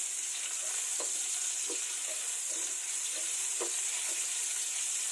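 Chopped garlic and onion sizzling in hot oil in a non-stick frying pan: a steady frying hiss, as the aromatics are sautéed. A spatula stirs them, scraping and tapping the pan a few times.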